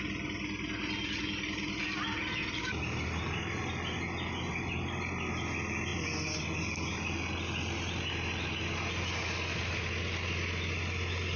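Diesel engine of heavy machinery running steadily. A deep, steady hum becomes much stronger about three seconds in.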